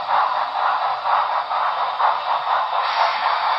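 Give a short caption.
HO scale model steam locomotives running with rapid, steady steam chuffing from their small onboard sound speakers, together with the clatter of the trains on the track.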